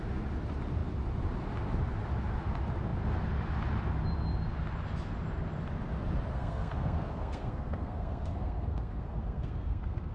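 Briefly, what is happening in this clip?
Vehicle engine and road noise from a slowly moving vehicle: a steady low rumble.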